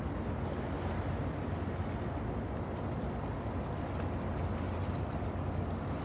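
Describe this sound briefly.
Boat engine droning low and steady across harbour water.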